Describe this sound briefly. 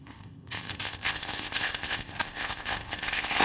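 Foil wrapper of a Select football trading-card pack being torn open and crinkled by hand.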